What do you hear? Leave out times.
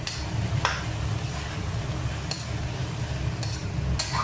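A metal spatula scrapes and clinks against a wok while stirring shredded potatoes and bell pepper.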